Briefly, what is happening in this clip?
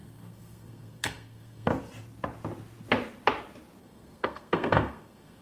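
Wooden rolling pin rolling and knocking on a wooden board while dough balls are rolled out into thin rounds: irregular soft knocks and clacks, in clusters with short pauses between them.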